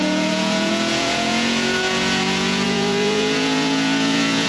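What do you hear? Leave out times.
2017 Chevrolet Camaro V8 with a heads-and-cam package making a full-throttle pull on a chassis dyno.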